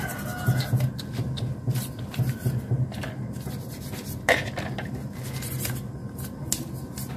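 Hand scraping and rubbing on motorcycle engine parts: irregular short scratchy strokes over a steady low hum.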